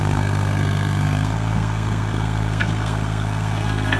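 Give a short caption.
Terex ASV PT30 compact track loader's diesel engine running steadily while the machine drives over dirt.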